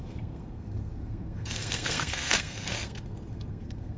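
Paper burger wrapper rustling and crinkling for about a second and a half, a little over a second in, as the burger is unwrapped and opened by hand, over a steady low hum.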